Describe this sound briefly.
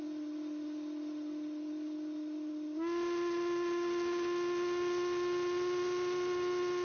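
Steam whistle blowing a long, steady note with a hiss of steam.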